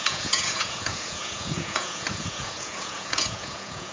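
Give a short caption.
Sliced onions and tomatoes sizzling in oil in a pressure cooker while a metal spoon stirs them, scraping and clicking against the pot.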